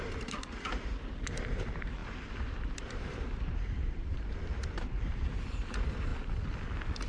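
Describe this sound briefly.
Mountain bike riding fast along a dirt and gravel singletrack: wind buffeting the microphone as a steady low rumble, knobby tyres rolling over the dirt, and scattered sharp clicks and rattles from the bike.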